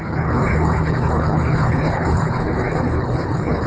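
A car engine running steadily close by, a low even hum.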